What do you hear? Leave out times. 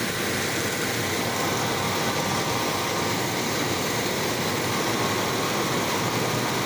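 Rice mill running steadily as it processes sun-dried paddy into milled rice: a continuous loud mechanical din with a faint steady whine and no breaks.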